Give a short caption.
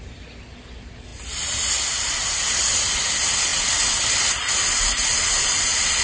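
Fuel gas hissing steadily from an inverted gas canister pressed onto the fill valve of a live steam locomotive's gas tank, filling the tank.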